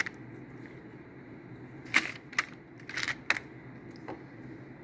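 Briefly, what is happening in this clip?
A silicone basting brush dabbing and scraping sauce onto a salmon fillet in a plastic-lined glass baking dish: a handful of short, scattered scrapes and taps.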